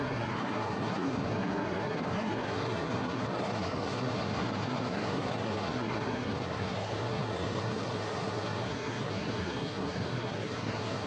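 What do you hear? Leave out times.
Passenger jet engine noise: a steady, unbroken roar with a faint steady hum, swelling and easing slightly a few times.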